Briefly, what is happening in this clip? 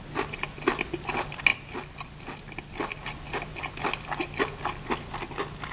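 Close-up chewing of crispy breaded fried shrimp.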